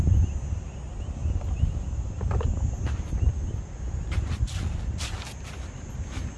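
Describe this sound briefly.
Gear being carried and set down in a tent: footsteps, rustling and irregular knocks and clicks of items being handled. A steady, faint, high insect chirring goes on behind it.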